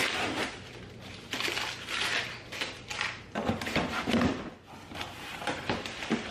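Cardboard box flaps being peeled and pulled open and the packed items inside handled: an irregular run of scraping, crinkling rustles with sharp clicks, loudest about four seconds in.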